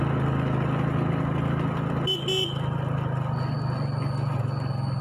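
Small motorcycle engine running steadily under way, with two short horn toots about two and a half seconds in.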